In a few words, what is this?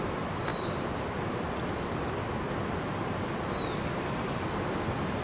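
forest ambience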